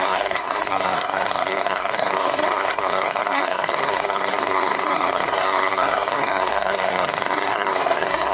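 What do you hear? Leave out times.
Large chainsaw idling steadily.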